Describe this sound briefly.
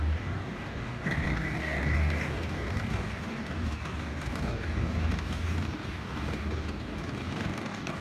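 Model train running on the layout track.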